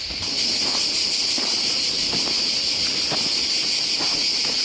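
A steady, dense chorus of insects trilling high, a little louder from about half a second in, with a few faint clicks and rustles of handling underneath.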